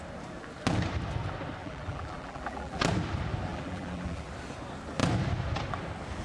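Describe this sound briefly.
Bruscella Fireworks' daytime aerial shells bursting overhead.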